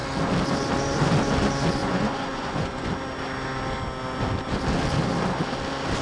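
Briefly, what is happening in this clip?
Motor and propeller of an RC aircraft running steadily, heard from its onboard camera, with wind buffeting the microphone.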